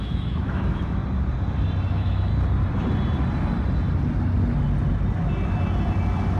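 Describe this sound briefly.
Heavy city road traffic passing close by: motorcycles, auto-rickshaws, cars and vans, a steady, loud mix of engine noise and tyre rumble.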